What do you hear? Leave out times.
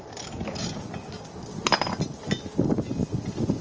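Socket ratchet wrench clicking on a lawn mower's blade bolt, loosening it to remove the blade: a string of separate clicks.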